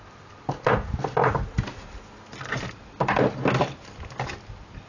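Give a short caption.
Small metal jewellery pliers and wire being handled and set down on a work surface.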